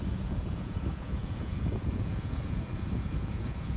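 Wind buffeting the phone's microphone: a loud, steady, fluttering low rumble.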